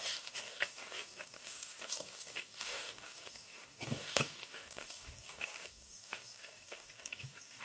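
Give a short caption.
A person chewing grilled beef omasum.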